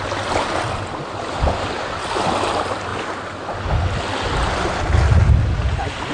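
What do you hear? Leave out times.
Wind buffeting the microphone over a steady wash of river water lapping at the bank.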